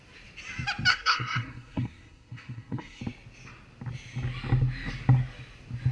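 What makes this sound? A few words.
laughter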